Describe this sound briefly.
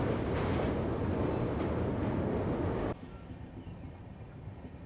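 A passenger train's wheels running over a steel truss railway bridge, heard at an open coach door: a loud, steady rumble with occasional sharp clacks.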